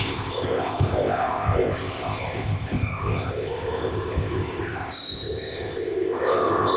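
Indoor basketball game: a ball bouncing on a hardwood court and sneakers squeaking, with spectators talking. Near the end a steady shrill tone sounds twice, typical of a referee's whistle.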